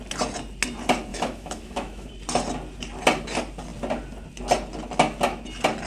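Spatula scraping and knocking against a metal kadhai while stirring thick cooked semolina, in quick repeated strokes about three a second.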